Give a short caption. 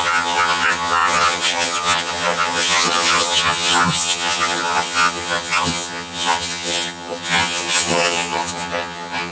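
A Rottweiler mix and a larger shepherd-type dog play-fighting.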